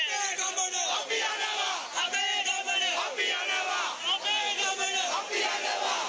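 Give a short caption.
A large crowd of protesters chanting a shouted slogan in unison, repeated in a steady rhythm.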